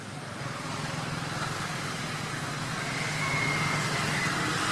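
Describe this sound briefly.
A motor vehicle passing on a nearby road.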